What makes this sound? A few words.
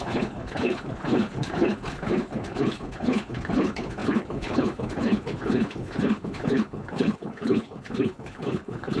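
diesel engine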